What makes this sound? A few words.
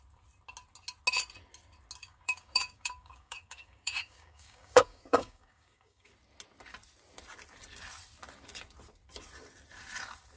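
spoon and saucepan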